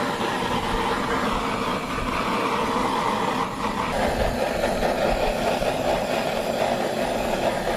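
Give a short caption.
Handheld gas torch on an LPG cartridge burning with a loud, steady rushing hiss as it singes the skin of a goat leg.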